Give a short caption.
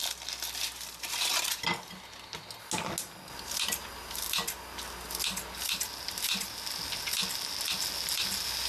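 A sequence of kitchen work sounds. First a plastic bag rustles.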